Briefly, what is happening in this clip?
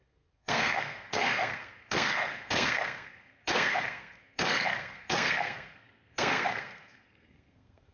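A shot-timer beep.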